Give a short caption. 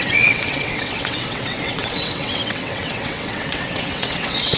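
Several small birds chirping and singing over a steady outdoor background noise.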